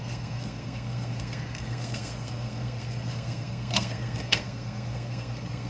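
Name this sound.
scissors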